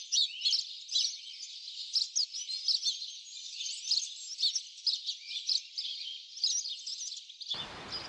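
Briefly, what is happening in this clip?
Birds chirping in rapid runs of short, high notes.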